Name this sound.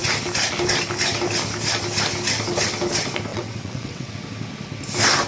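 spatula stirring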